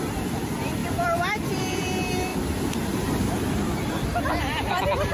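Steady low rumble of wind and surf on an ocean beach, with people's voices over it: a few brief calls early on, and louder, fast-pulsing voices near the end.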